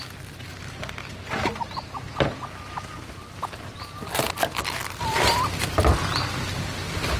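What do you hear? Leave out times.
Scattered sharp knocks of a cleaver on a wooden chopping block, coming irregularly, about eight in all. Chickens cluck briefly now and then in the background.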